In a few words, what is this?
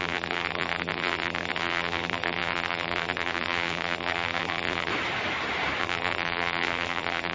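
rain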